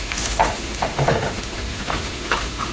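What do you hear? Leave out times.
Spaghetti sizzling in olive oil in a frying pan, with scattered clicks and scrapes.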